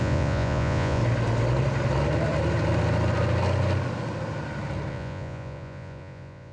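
Super stock pulling tractor's diesel engine running steadily at a high idle while hooked to the sled, then fading away over the last three seconds.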